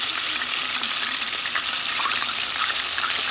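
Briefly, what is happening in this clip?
Flour-and-cornstarch-coated chicken thigh pieces deep-frying in hot oil: a steady sizzling hiss with small crackles throughout.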